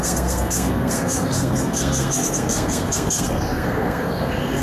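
Marker pen scratching across brown cardboard in a quick run of short back-and-forth drawing strokes, about three or four a second, thinning out after about three and a half seconds.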